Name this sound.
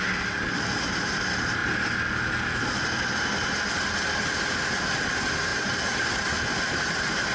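vehicle engine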